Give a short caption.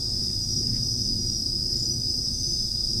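Japanese bell crickets (suzumushi) singing steadily in chorus, over a faint low rumble.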